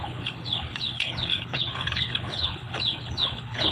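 Small birds chirping over and over, each chirp a quick downward slide, with a sharp click just over a second in.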